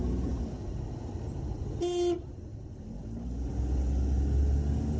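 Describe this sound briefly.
Street traffic: vehicle engines rumbling.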